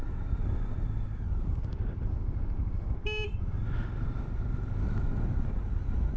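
Bajaj Dominar motorcycle under way, its engine and road noise a steady low rumble. There is one short horn toot about three seconds in.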